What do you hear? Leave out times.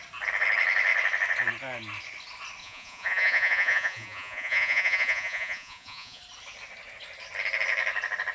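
A chorus of many frogs calling.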